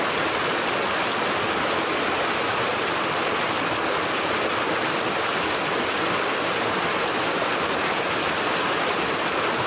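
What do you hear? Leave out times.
A rocky creek rushing and splashing over small cascades and boulders, a steady, even roar of running water.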